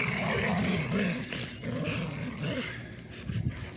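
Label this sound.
dog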